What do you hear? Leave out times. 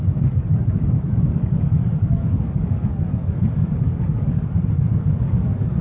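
Wooden roller coaster train's wheels rolling along the track, a steady low rumble heard from on board the front car.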